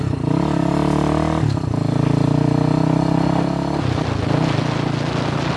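Small motorcycle engine pulling away and accelerating: the engine note climbs, drops at a gear change about one and a half seconds in, climbs again and drops at a second shift about three and a half seconds in, then runs steadily.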